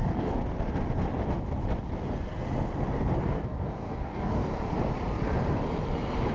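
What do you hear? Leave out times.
Steady rushing, rumbling ride noise from an electric enduro motorbike moving along a street.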